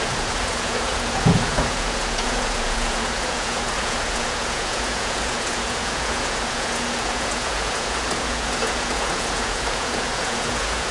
from/behind window, Mladinska, Maribor, Slovenia - rain, november
12 November 2014, ~15:00